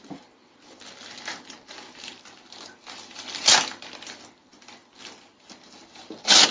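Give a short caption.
Wrapping paper crackling and tearing as a small present is unwrapped.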